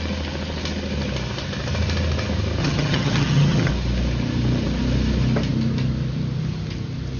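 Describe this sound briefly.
Industrial sewing machine running, its needle stitching freehand embroidery into fabric guided by hand.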